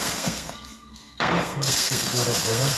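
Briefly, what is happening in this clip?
Silver plastic packaging wrap crinkling and rustling as hands pull it off a coilover kit in a cardboard box.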